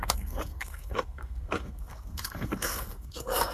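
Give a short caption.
Close-up chewing and crunching of seaweed salad eaten with chopsticks, crisp bites coming at irregular intervals.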